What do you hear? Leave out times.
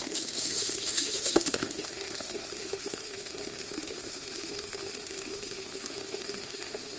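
Water running steadily from a tap into a half-full plastic bucket.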